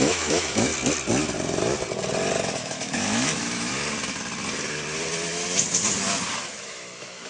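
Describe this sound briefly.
2003 KTM 250 SX two-stroke dirt bike engine revving while the bike is ridden, its pitch rising and falling with the throttle.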